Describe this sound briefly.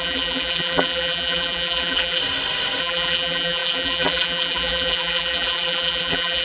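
A 100 W JPT MOPA fiber laser marking machine deep-engraving an aluminum plate: a steady hiss with high whining tones.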